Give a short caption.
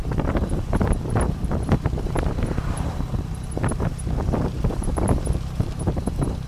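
Wind buffeting the microphone in irregular gusts over the steady low rumble of a moving tuk-tuk: its motorbike engine and tyres on the road.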